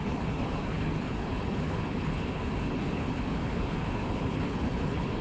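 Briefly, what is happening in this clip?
Class 471 electric multiple unit running along the line: a steady rumble of wheels and running noise with a faint steady whine.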